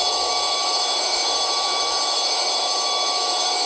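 Steady hiss with several constant high whining tones and nothing rising or falling: police helicopter cabin noise, turbine and gearbox whine, heard over the aircraft's radio or intercom audio feed.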